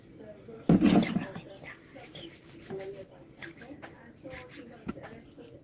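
A sudden loud thump with a short rustle about half a second in, handling noise from hands working right at the phone's microphone, then faint small handling sounds and low murmuring.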